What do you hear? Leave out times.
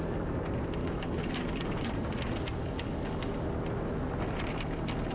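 A motor vehicle's engine running steadily under load up a hill, with tyre noise and wind buffeting the microphone in frequent crackling gusts.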